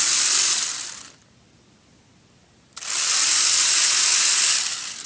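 Lego Power Functions medium motor spinning a minigun barrel through two stages of big-gear-to-small-gear step-up, giving a loud, hissing whir of plastic gears. It runs twice: for under two seconds from just after the start, then again for about two and a half seconds from halfway through.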